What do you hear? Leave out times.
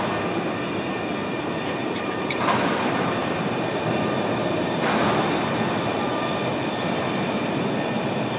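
RandstadRail light-rail tram running past a platform: a steady rolling rumble with a thin high whine held throughout.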